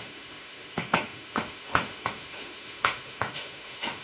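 Silicone bubbles of a pop-it fidget toy being pressed in by finger, one after another: about a dozen sharp, irregularly spaced pops.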